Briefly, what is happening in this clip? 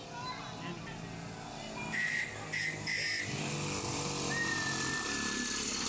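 Small two-stroke engines of Jawa 50 type 555 mopeds racing past.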